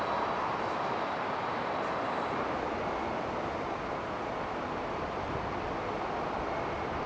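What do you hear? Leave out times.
Steady jet aircraft noise on an airport apron, an even rushing drone that swells and eases gently without any breaks.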